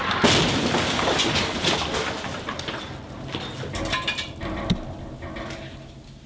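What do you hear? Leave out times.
Breakaway set pieces and furniture crashing down in a practical destruction effect: a long clatter and rumble of falling debris.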